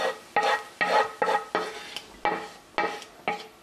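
Wooden spoon scraping and knocking against a nonstick frying pan, about nine sharp ringing clacks in quick succession, as fried diced ham is scraped out of the pan.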